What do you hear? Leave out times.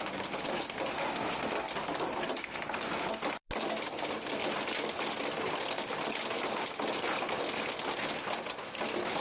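Hail mixed with heavy rain pelting a wooden deck, a loud, dense, steady clatter of small hard impacts.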